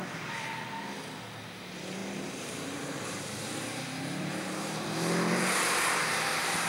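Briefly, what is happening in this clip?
Audi 90 quattro B2's five-cylinder engine revving up and down as the car slides through corners.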